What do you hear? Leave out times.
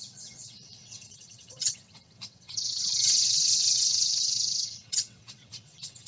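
Songbirds singing.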